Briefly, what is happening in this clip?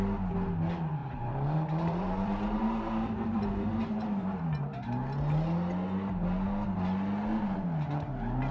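A car engine revving hard.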